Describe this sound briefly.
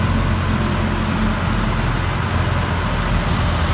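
Caterpillar wheel loader and its front-mounted Vohl VL-350 snow blower, which has its own 350 hp John Deere engine, running steadily.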